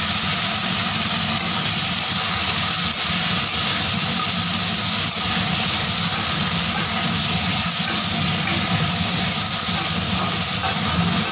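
Prawns frying in hot mustard oil in a kadai, a steady sizzle, with a spatula stirring and turning them.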